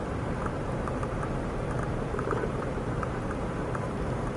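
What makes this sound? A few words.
ultrasonic cleaner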